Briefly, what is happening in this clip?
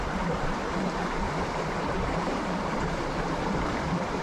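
Small stream flowing, a steady rush of water with a few brief knocks now and then.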